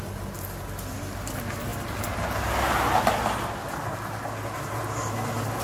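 Road traffic: a steady low engine rumble, with a louder swell of passing-vehicle noise a little past halfway.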